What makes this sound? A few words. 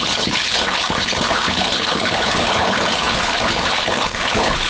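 deep frying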